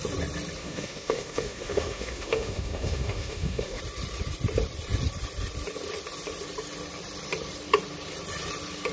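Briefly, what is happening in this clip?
Garlic and onion sautéing in hot oil, sizzling steadily, while a cooking utensil stirs them with irregular knocks and scrapes against the pan.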